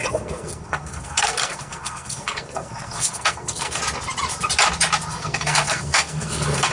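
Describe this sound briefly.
Irregular clicks and knocks of boards and metal clamps being handled while a wooden door is glued up and clamped on sawhorses.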